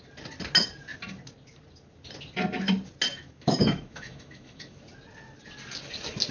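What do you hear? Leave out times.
Irregular clinks and knocks of hard ceramic and metal, from hands and tools working on a toilet bowl and tank.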